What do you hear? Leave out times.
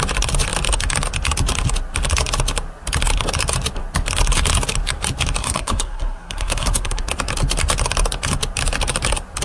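Continuous typing on a white low-profile computer keyboard.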